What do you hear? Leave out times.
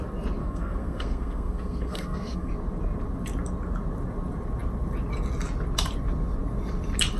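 A person chewing a mouthful of salad close to the microphone, with scattered soft clicks and smacks from the mouth.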